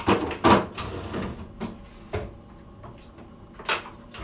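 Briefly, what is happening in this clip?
Scattered knocks and clicks of someone moving about a kitchen, opening a refrigerator door and handling a plastic food container.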